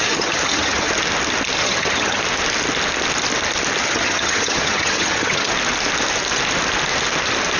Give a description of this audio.
Into the small Vix village, rain is falling hardly. During an hiking, we are waiting since two hours this constant and strong rain stops. We are protected in a old providential wash-house.